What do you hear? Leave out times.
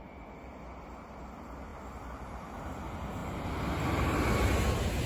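Electric-hauled RegioJet passenger train passing at speed.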